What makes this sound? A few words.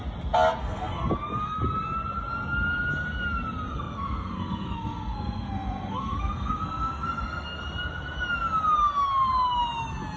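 siren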